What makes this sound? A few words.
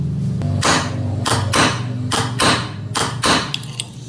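drill press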